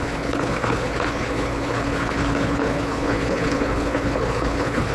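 Scattered plastic clicks and taps from a screwdriver and hands working on a car headlight housing, removing its parts, over a steady background hum.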